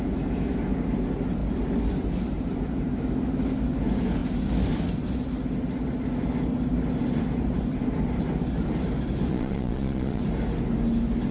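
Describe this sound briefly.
Alexander Dennis E200 Dart bus's diesel engine heard from inside the passenger saloon while under way, the engine note wavering up and down with the driving.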